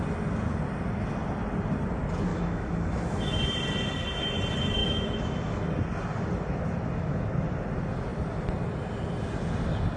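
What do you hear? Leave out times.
A tracked rice combine harvester's 102 hp diesel engine running steadily.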